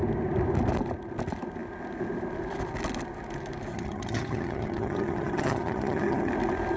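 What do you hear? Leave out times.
Wind and road noise of a bicycle ridden along a tarmac lane, picked up by a handlebar-mounted phone, with scattered clicks and knocks from bumps.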